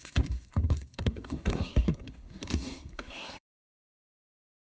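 A small bass flopping and slapping on the plastic deck of a Bonafide RVR 119 kayak, a quick uneven run of knocks and thumps that cuts off suddenly to dead silence about three and a half seconds in.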